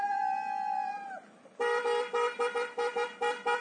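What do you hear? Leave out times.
Mahindra Bolero's horn honked in clusters of quick, loud toots.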